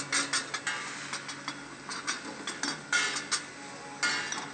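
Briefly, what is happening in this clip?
Glass bottles clinking and knocking against each other and the stainless-steel guide rails of a rotating bottle unscrambler turntable, in irregular clusters of clinks, over a steady low hum.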